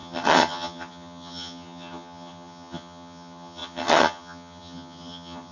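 A skateboard slaps down hard onto concrete twice, about three and a half seconds apart, as stationary finger flips from a tail stop are landed. Lighter clicks of the board come in between.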